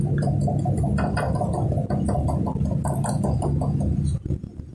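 A person chewing raw bitter gourd (ampalaya) with her mouth full: an irregular run of small crunching clicks that stops a little after four seconds in, over a steady low hum.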